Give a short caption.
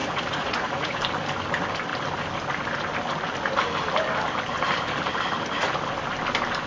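Pot of jackfruit curry in coconut milk boiling, a steady bubbling, while coconut milk is squeezed in from a packet and stirred through with a wooden spatula.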